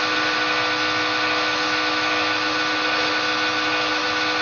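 Meade LX200GPS telescope's drive motors whining steadily as the fork mount slowly turns, searching for its home position during start-up.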